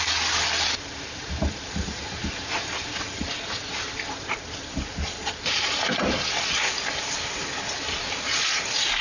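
Ground beef and onion sizzling in a stainless steel frying pan as tomato sauce is poured in. About a second in the sizzle cuts off suddenly and drops to a quieter hiss, with scattered scrapes and clicks of a silicone spatula stirring the meat sauce in the pan.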